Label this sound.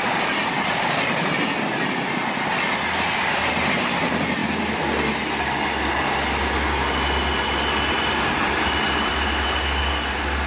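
passenger train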